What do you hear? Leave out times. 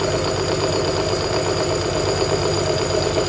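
Bridgeport milling machine running a 3-inch face mill across the top of a steel railroad rail: a steady, loud cutting noise from the spindle and the cutter biting the steel.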